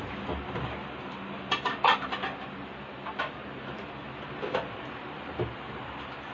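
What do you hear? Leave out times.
Dishes and kitchenware being handled at a sink.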